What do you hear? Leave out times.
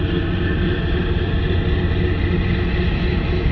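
Large container ship passing close by, its engines and machinery giving a steady low hum with several stacked tones.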